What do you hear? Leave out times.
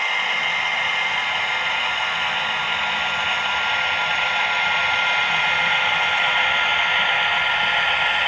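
PIKO Class 247 diesel Vectron model locomotive's sound decoder playing diesel running noise, a steady hiss with a high steady whine, as the model train passes.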